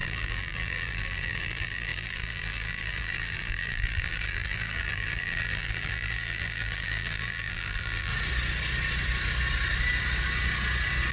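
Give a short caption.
Small engine of a walk-behind roller machine running steadily, slowly getting louder as it comes closer.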